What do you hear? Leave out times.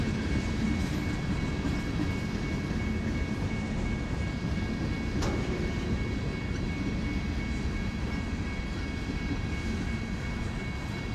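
Freight train cars rolling past on the rails.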